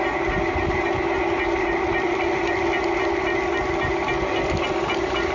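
G-scale model train running on garden track: a steady mechanical hum with irregular low thumps.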